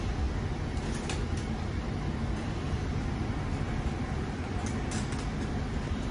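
Steady low rumble of a tram in motion, heard from inside the passenger cabin, with a few faint clicks.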